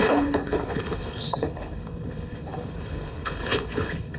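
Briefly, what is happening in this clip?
Canvas backpack being handled.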